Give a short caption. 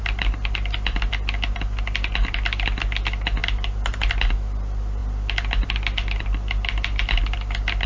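Typing on a Next Time 75 aluminium-case custom mechanical keyboard.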